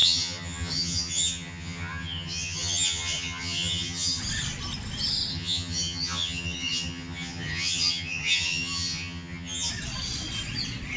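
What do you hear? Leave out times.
Many birds chirping and calling over one another in a dense chorus of short high chirps and quick whistles, with no let-up.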